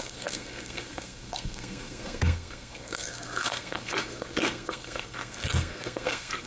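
Close-up chewing and crunching of a crispy fried chicken wing, a run of small crackly crunches. Two louder thumps stand out, about two and five and a half seconds in.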